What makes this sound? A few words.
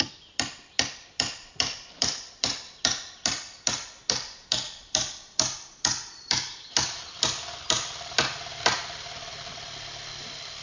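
tool strikes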